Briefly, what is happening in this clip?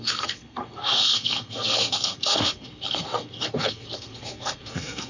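Close-miked chewing of a mouthful of stir-fried spicy mustard greens and rice.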